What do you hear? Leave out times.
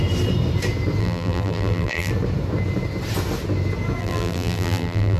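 Wooden spatula scraping and tapping on an iron tawa as rotis are pressed and turned.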